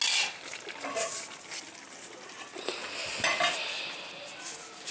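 Metal kitchenware clanking: a metal lid going onto a cooking pot and spoons clattering in a metal bowl. A loud clank comes just after the start and another cluster of clinks about three and a half seconds in.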